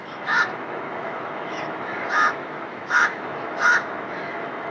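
A crow cawing: four short, harsh caws, the last three coming quickly one after another.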